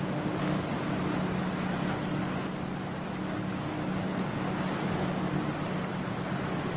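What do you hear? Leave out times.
The 1982 tugboat Michigan's diesel engines give a steady low drone as the tug pushes its barge past, under a loud rush of wind and choppy water.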